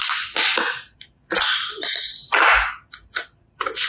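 A plastic toy capsule snapping open by hand and soft slime being pulled and squished out of it: a run of about six sharp clicks, each followed by a sticky crackling squelch.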